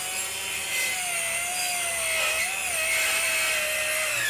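Cordless brushless 125 mm circular saw (multi-purpose cutter) cutting through a wooden board: a steady motor whine over the rasp of the blade in the wood, the whine sagging slowly in pitch as the blade works under load.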